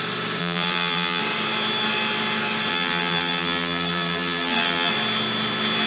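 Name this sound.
table saw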